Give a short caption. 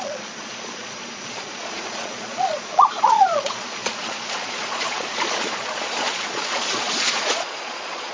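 Rocky stream running steadily.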